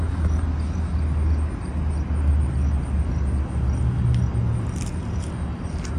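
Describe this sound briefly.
Outdoor summer garden ambience.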